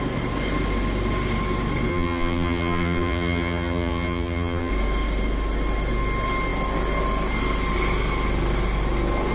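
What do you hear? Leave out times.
Helicopter hovering close: a loud, steady turbine whine over a low rotor throb.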